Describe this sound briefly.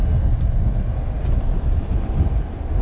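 Strong wind rumbling on the microphone over the steady whine of a boat's net hauler drawing a gill net aboard.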